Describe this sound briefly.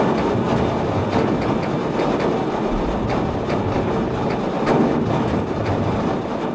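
Sonified earthquake data from Japan.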